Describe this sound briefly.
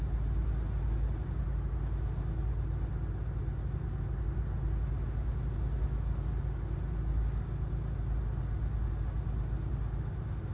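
Power boat engine idling steadily: a loud, even low rumble with a steady hum above it.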